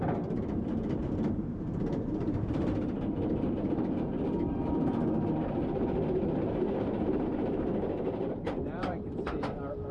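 Roller coaster train being pulled up its chain lift hill: a steady mechanical rattle of the lift chain and train. A few short, sharp sounds come near the end as the train nears the crest.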